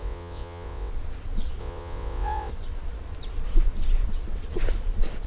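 Cats moving about right at a small action camera: low rumble, scattered faint high chirps, and one short pitched call about two seconds in. Near the end, a loud thump as a cat bumps into the camera.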